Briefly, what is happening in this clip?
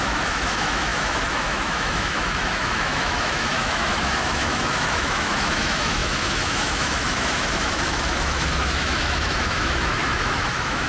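Steady road traffic on a rain-wet road: cars passing with tyre hiss and engine hum.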